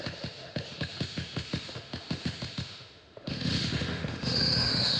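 Consumer fireworks cake firing. A rapid string of shots, about six a second, thins out about three seconds in. Then a sudden volley of comets launches with a loud rushing hiss, and a falling whistle comes in near the end.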